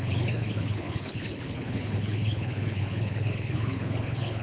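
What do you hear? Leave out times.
Outdoor tree-canopy ambience.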